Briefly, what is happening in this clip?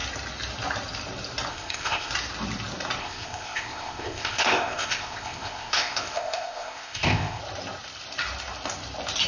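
Eggs being tapped open and dropped into a stainless-steel kadhai of frying onions, with a faint sizzle from the pan and a scatter of sharp taps and clicks of shell and utensils on the pan.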